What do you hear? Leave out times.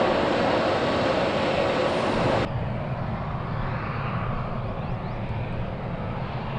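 Twin turbofan engines of an Airbus A321 airliner: a steady whine with hiss while it taxis.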